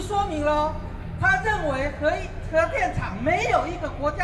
Chiang Kai-Shek Memorial Hall, Taipei City - speech
anti–nuclear power, Zoom H4n + Soundman OKM II
Zhongzheng District, Taipei City, Taiwan